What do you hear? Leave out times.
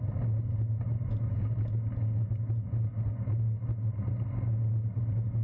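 Bicycle ride over wet city streets heard through a handlebar-mounted camera: a heavy, steady low rumble of road vibration and wind, with scattered knocks from bumps.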